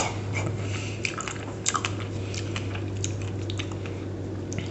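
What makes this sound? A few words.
chewing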